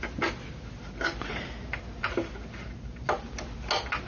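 Light clicks and taps at an uneven pace, about ten in all, the sharpest about three and a half seconds in: hands and camera handling the opened CRT television's plastic cabinet and chassis.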